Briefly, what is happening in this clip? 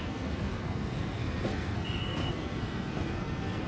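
Busy city road traffic: auto-rickshaws, buses and motorbikes running in a steady mass, with a few short horn toots.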